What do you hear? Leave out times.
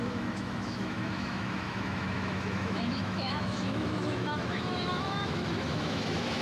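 Steady road and engine noise of a moving car.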